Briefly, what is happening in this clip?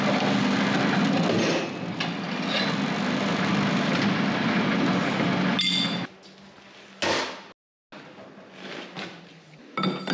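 Workshop machinery running off a three-phase converter.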